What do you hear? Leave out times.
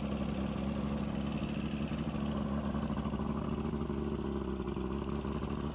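Old Mercury 80 hp inline-four two-stroke outboard running.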